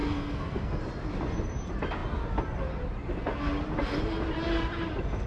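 Train cars rolling slowly past, with clicking knocks from the wheels and squealing tones from wheel on rail that come and go.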